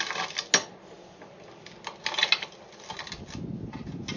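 Steel bench vise and a homemade rock-crushing jig worked by hand: sharp metallic clicks and knocks as the vise handle is moved, then from about three seconds in a steady gritty crunching as rock is ground down in the jig.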